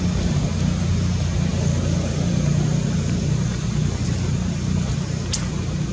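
Steady low hum with an even hiss, with one short sharp click about five and a half seconds in.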